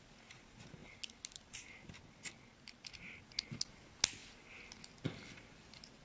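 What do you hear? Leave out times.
Small plastic LaQ puzzle pieces being snapped together by hand: faint, irregular clicks, a few of them sharper and louder.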